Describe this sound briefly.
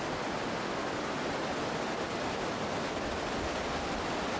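Ocean surf breaking on a sandy beach.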